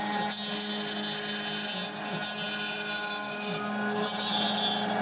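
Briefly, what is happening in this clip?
3018 desktop CNC router milling wood.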